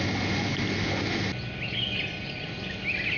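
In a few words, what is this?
birds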